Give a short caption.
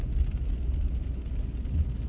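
Inside a moving car on a wet road: steady low rumble of the engine and tyres on wet pavement.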